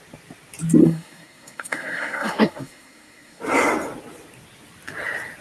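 Mostly quiet, with a few faint, brief rustles and clicks as a spool of thread is handled to change thread colour.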